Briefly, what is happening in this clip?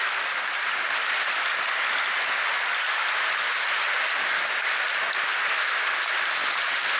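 Steady crackling rush of wind and choppy lake water around reeds.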